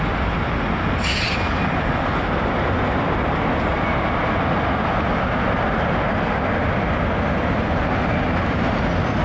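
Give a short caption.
Boeing 747's four jet engines at takeoff power on the takeoff roll and liftoff, a steady, loud jet noise.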